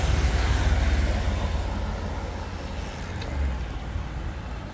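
Roadside outdoor noise: a low rumble with a hiss over it that swells in the first second or so and then eases off.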